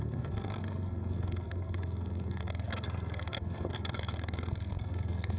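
Polaris side-by-side UTV's engine running steadily under throttle while driving, heard from a camera mounted on the roll cage, with a few short knocks and rattles from the vehicle.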